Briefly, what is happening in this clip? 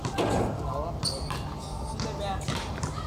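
Basketballs bouncing on an outdoor hard court: a frequent patter of dribbles and bounces, with a few louder thuds as shots hit the rim, over a steady low rumble.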